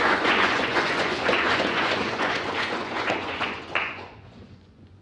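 Audience applauding, many hands clapping, fading away about three and a half to four and a half seconds in.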